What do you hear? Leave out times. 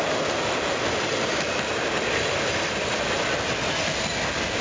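A mixed freight train of boxcars, covered hoppers and tank cars rolling steadily past, a continuous noise of steel wheels running on the rails.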